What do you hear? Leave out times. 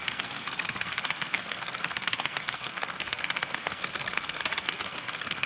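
HO-scale model coal hopper cars rolling over the track, their metal wheels clicking steadily and rapidly over the rail joints in a continuous clatter.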